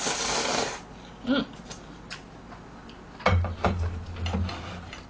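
A long, noisy slurp of instant cup-ramen noodles sucked up from a bowl, ending about a second in. Then chewing with wet mouth clicks, and a louder cluster of clicks over a low hum about three and a half seconds in.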